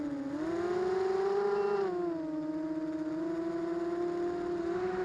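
ZMR250 racing quadcopter's brushless motors and propellers whining, picked up close by the camera on its frame. The pitch dips, climbs about half a second in as the throttle goes up, holds, then drops back about two seconds in and stays steady.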